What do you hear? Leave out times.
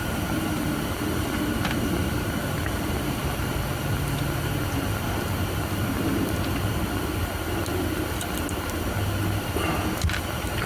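Small resin castings and a flexible silicone mold being handled by hand.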